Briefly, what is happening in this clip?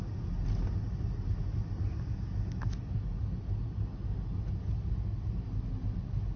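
Steady low rumble of road and engine noise inside a moving car's cabin.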